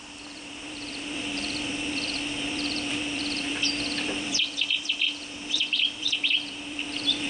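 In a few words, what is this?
bird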